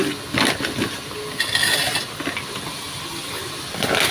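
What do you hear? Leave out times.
Newspaper crinkling and rustling as fried french fries are tipped out of it by hand, with a few sharp clicks and taps scattered through.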